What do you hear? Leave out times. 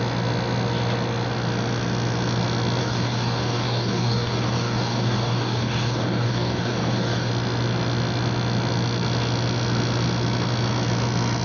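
Steady hum of a running appliance with a GE RS8B1G2 rotary compressor, its motor hum under a fan-like rush.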